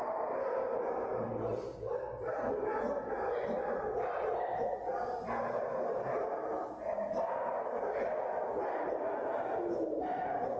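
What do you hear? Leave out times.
Many dogs barking at once in shelter kennels: a loud, steady din of overlapping barks.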